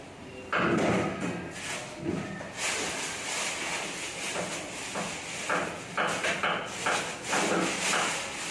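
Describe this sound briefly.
Handling noise from leafy greens and a plastic bag.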